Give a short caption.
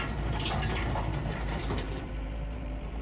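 Case 1845C skid steer's four-cylinder diesel engine running steadily as the loader drives and works on gravel.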